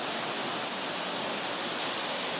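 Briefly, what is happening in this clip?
Steady rushing of a large waterfall, the Sainte-Anne River plunging in stages through the Sainte-Anne Canyon's rock gorge.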